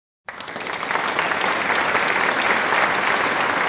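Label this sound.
audience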